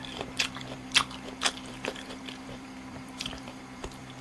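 A person chewing a mouthful of food close to the microphone, with irregular crisp crunches, denser in the first two seconds, over a low steady hum.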